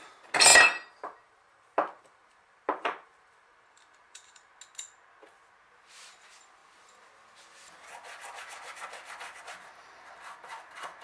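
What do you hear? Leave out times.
A few sharp metal clanks as small parts and locking pliers are handled on a wooden workbench.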